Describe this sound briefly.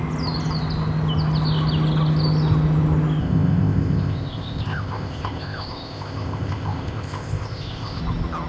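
Frogs calling from a marsh: many short calls overlapping in a chorus, with birds chirping and trilling higher up, over a steady low hum.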